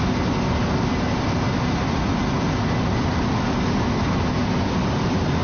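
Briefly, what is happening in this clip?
Heavy diesel farm machinery running steadily at constant speed, a dense even drone with steady whining tones over it.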